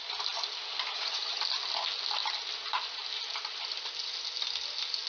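Ground masala paste sizzling as it goes into hot oil and fried onions in a nonstick frying pan: a steady hiss with scattered sharp clicks of a steel spoon scraping the paste out of a steel bowl.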